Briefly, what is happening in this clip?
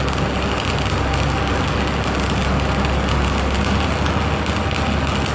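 Electric arc welding on a vertical joint.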